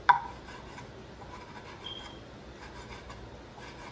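Kitchen knife dicing raw bacon on a wooden cutting board: one sharp knock with a short ring about a third of a second in, then a run of faint, repeated taps of the blade on the board.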